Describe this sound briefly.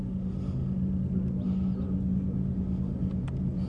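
Diesel locomotives of a loaded CSX coal train approaching under full power: a steady low engine drone.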